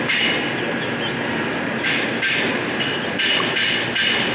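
A series of sharp, irregular metallic clinks, about six of them, over a steady rumbling background noise.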